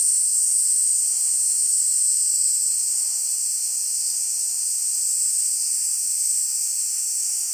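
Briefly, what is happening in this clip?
Cicadas in a loud, steady, high-pitched chorus.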